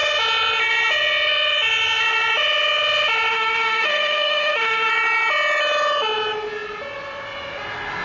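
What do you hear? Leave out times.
German two-tone fire service sirens (Martinshorn) alternating between two pitches as emergency vehicles pass.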